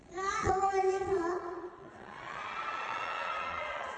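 A toddler's voice through a stage microphone: a loud drawn-out call starting about half a second in and lasting over a second, then a softer held vocal sound with crowd noise behind it.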